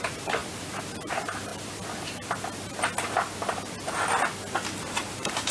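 Scattered light clicks, taps and small scrapes of metal hand tools and parts against the engine casing during two-stroke scooter engine reassembly, with no steady rhythm.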